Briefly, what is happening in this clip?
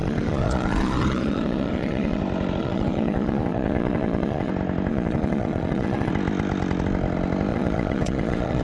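Two-stroke chainsaw running steadily at high speed, with no break in the engine note.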